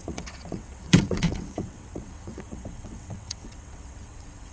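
Irregular clicks and knocks of rod, reel and kayak being handled while fighting a fish, with one sharp knock about a second in and lighter scattered ticks after it.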